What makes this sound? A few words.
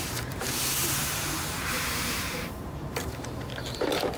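clothes iron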